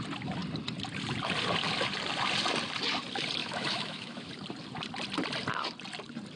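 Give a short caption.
Hooked shark thrashing at the water's surface, making irregular splashing and sloshing.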